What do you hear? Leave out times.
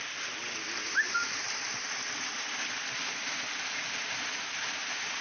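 Small waterfall pouring into a rocky pool.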